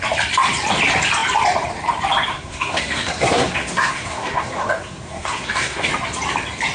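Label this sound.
bath water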